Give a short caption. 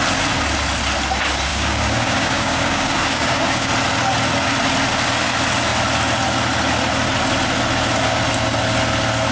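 Toyota Land Cruiser engine running under load in low gear as the vehicle struggles through a muddy stream crossing, its steady note stepping up and down in pitch several times.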